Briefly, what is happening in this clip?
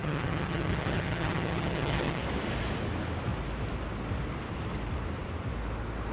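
Sea waves breaking and washing over shoreline rocks.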